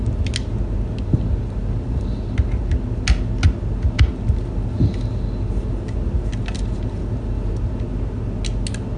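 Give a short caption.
Light clicks and taps from handling a small plastic toast-shaped night light and its USB charging cable.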